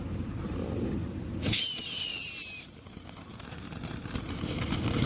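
Ground firework fountain spraying sparks. Partway through it lets out a loud shrill whistle that wavers and falls slightly in pitch for about a second, then cuts off suddenly; a second whistle starts right at the end.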